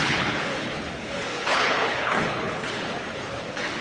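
Ice hockey play: sudden scraping hisses of skate blades on the ice and a thud against the boards, the loudest just after the start and two more about a second and a half later.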